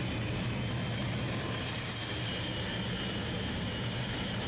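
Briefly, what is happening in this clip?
Freight wagons of a Class 56-hauled train rolling past at speed in a continuous loud rush of wheel and rail noise.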